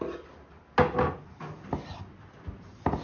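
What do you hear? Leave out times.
A kitchen knife chopping tomatoes on a wooden cutting board.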